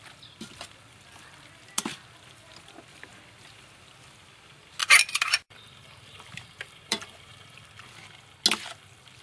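Metal spoon turning raw pork pieces with spices in a stainless steel bowl: wet squishing of the meat, with a few short clinks and scrapes of the spoon against the bowl, the loudest a quick cluster about five seconds in.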